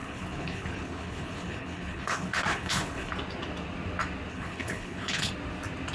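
A few light clicks and taps over a steady low hum, the loudest a quick cluster about two to two and a half seconds in and a couple more about five seconds in.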